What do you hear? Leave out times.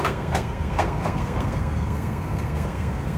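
Steady low rumble heard inside the cabin of a CRH380 high-speed train running at speed, with scattered short clicks and knocks.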